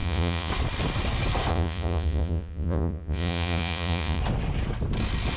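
A mechanism running in three stretches, the first about two and a half seconds long and the next two shorter, with short pauses between.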